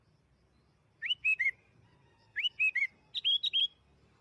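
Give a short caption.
Sooty-headed bulbul (kutilang) singing.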